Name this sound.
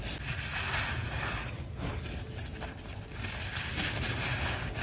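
powder crushing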